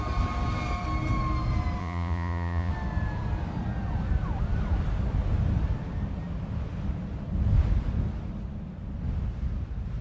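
Fire engine siren winding down, its pitch falling slowly over the first four seconds or so, over a steady low rumble that runs on until it fades out at the end.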